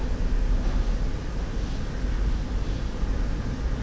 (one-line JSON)
{"title": "Berlin Bürknerstr., backyard window - Hinterhof / backyard ambience", "date": "2021-10-24 19:36:00", "description": "19:36 Berlin Bürknerstr., backyard window\n(remote microphone: AOM5024HDR | RasPi Zero /w IQAudio Zero | 4G modem", "latitude": "52.49", "longitude": "13.42", "altitude": "45", "timezone": "Europe/Berlin"}